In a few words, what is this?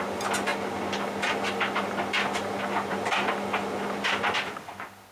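tumble dryer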